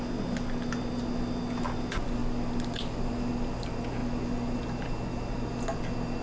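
Eggs being cracked and separated by gloved hands: scattered small clicks and taps of eggshell, the strongest about two and a half seconds in, over a steady low hum.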